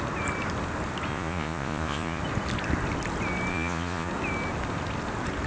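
Steady low outdoor rumble, like wind on the microphone, with a few short, thin whistled bird calls about half a second, three and a half and four and a half seconds in.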